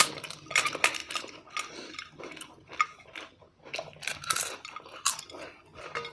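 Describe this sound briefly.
Two people eating with their fingers from plates: irregular small clinks, taps and scrapes of hands and food against the plates, mixed with chewing.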